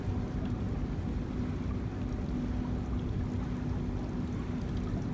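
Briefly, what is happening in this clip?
Water running steadily down a tiled water-feature wall, with a faint steady low hum underneath.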